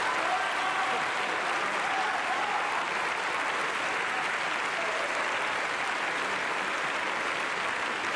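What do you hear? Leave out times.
Audience applauding.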